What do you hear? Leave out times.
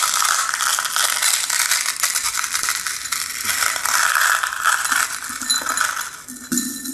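A dry block of Hao Hao instant noodles crackling as it is crushed and crumbled between fingers, with the broken fragments falling into a glass bowl.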